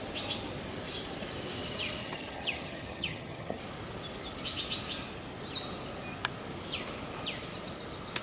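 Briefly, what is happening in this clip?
Forest ambience: insects keep up a steady high-pitched shrill, and a bird gives a short falling whistle several times.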